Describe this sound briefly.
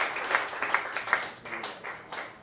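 Audience applauding.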